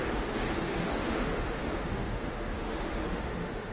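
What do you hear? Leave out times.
Heavy rain on a moving car and tyres hissing through water on the wet road, heard from inside the cabin.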